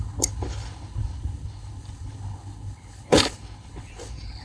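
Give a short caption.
Hultafors 1500 g Agdor axe chopping into a log: four hard, unevenly spaced blows, with a few lighter knocks in between.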